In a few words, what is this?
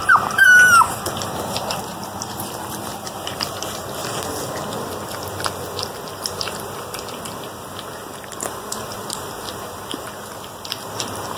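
puppy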